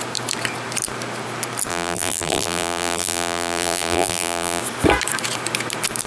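Plastic nail swatch sticks on a ring clicking against each other and against a glass nail polish bottle as they are handled, in scattered sharp clicks, the loudest a little past four and a half seconds in.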